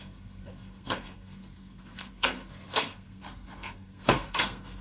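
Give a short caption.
Plastic front cover of a split-type air conditioner's indoor unit being worked loose by hand.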